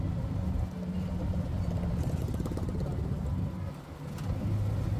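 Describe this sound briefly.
Engine and road noise of a vehicle driving through city traffic, steady apart from a few brief dips.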